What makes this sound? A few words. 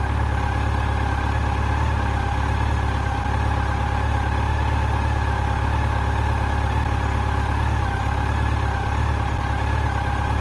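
motorcycle engine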